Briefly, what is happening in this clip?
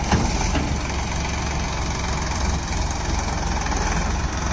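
Sonalika tractor's diesel engine running steadily while its tipping trolley is raised to dump a load of soil, with a few short knocks along the way.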